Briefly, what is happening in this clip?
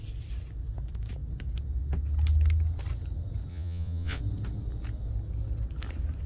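Comic books in plastic sleeves being handled: scattered crinkles of the plastic and light clicks and taps as the books are moved on a glass desk.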